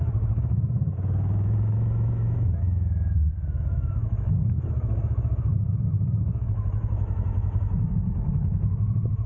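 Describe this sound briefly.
Adventure motorcycle under way on a dirt track, its engine running at a steady pace, with heavy wind rumble on the bike-mounted camera's microphone.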